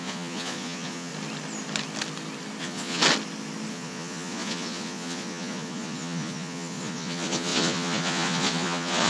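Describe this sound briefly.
Plastic compost bag being handled and compost tipped out of it onto dug soil: a few sharp crackles early on.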